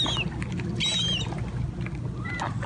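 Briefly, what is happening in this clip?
Gulls calling.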